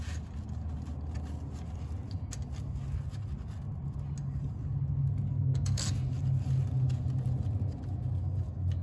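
Scattered light metal clicks and taps of a driveshaft flange and its bolts being lined up and threaded in by hand, the sharpest about two and a half and six seconds in, over a low steady hum.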